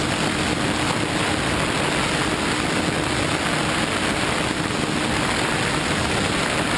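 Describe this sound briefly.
Radio-controlled plane in flight, heard from its onboard camera: a loud, steady rush of wind and propeller noise over a steady motor drone that fades out briefly a few times.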